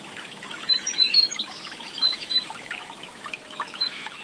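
Shallow chalk-stream water running over a riffle, a steady trickling and babbling with small irregular splashes.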